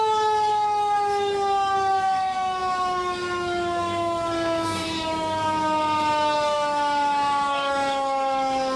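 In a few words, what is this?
siren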